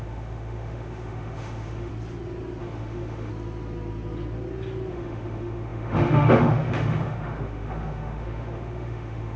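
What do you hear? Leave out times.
Steady low engine hum of a vehicle running in the yard.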